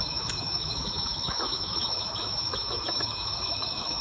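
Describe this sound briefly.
A steady chorus of night insects, a constant high-pitched trill that holds one pitch, over a low rumble.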